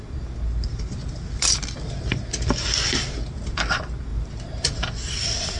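Scattered sharp clicks and small metallic clinks, about half a dozen, with light rustling, as red-handled cutters are set down on the desk and small parts of a shielded Cat 6 connector are handled.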